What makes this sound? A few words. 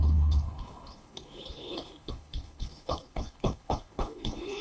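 hand tool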